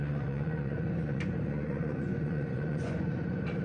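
Air compressor of a Romanian class 40 electric locomotive running steadily: a loud, rapid, even pulsing with a steady whine over it. A few sharp metallic clicks about a second and a half and three seconds in.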